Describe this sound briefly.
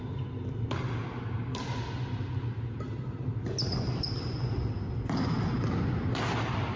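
Badminton rackets striking the shuttlecock in a doubles rally: about ten sharp, echoing hits at uneven intervals, with a few short high squeaks in between.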